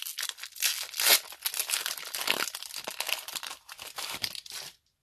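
Foil wrapper of a Pokémon trading-card booster pack crinkling and being torn open, a dense crackle that stops shortly before the end.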